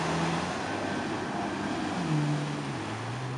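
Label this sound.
jet ski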